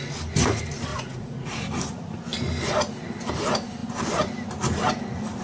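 Kitchen knife slicing a peeled raw potato into rounds on a plastic cutting board: a steady run of faint crisp cuts, roughly two a second, each ending with the blade tapping the board.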